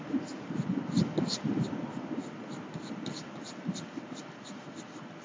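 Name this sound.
pencil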